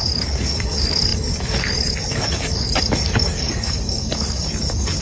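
Crickets chirping in a steady, evenly repeated high chirp, with a few sharp clicks of footsteps on a dirt path through brush.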